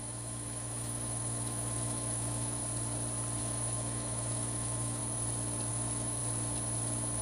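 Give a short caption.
Chinese mini lathe starting up and running steadily with a high motor whine, its chuck spinning an HSS slitting saw.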